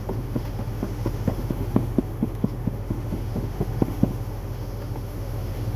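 Chicken legs in flour knocking inside a lidded plastic tub as it is shaken, about four knocks a second, stopping about four seconds in. A steady low hum runs underneath.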